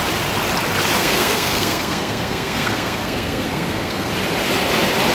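Sea surf washing in through shallow water between rocks: a steady rush of waves.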